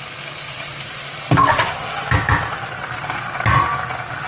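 Onion-tomato masala sizzling gently in a pressure cooker. About one and a half seconds in, raw beef chunks drop into the pot with several sharp clatters against the cooker, the loudest near the end.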